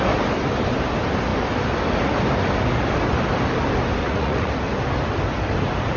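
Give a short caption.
Ocean surf breaking on a beach.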